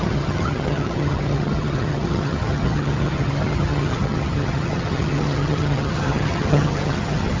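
Steady roar of churning river water and the Rhine Falls heard from an open tour boat, with wind on the microphone and a low hum from the boat's engine underneath. A brief low sound stands out near the end.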